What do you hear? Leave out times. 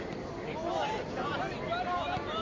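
Voices on and around a soccer pitch calling out in short shouts through the whole stretch, over a background of crowd babble.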